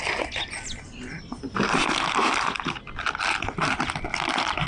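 Thick brown plastic MRE bag crinkling and rustling as it is pressed flat and folded over by hand, in uneven bursts of crackles, loudest from about one and a half seconds in.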